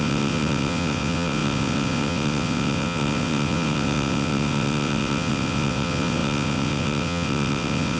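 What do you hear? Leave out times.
Natural-gas furnace firing with its burners lit and the circulating blower not yet on: a steady, unbroken mechanical noise with a low hum and a few constant high whining tones.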